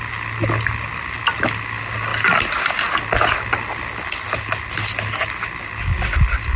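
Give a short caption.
A canoe being handled at the water's edge: scattered knocks and clicks against the hull.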